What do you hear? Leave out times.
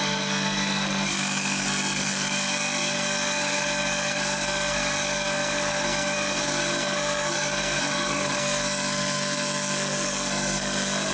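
CNC wood lathe running and turning a wooden blank: a steady motor hum with several whining tones over a hiss.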